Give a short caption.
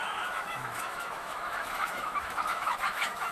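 Flock of caged laying hens clucking and calling continuously.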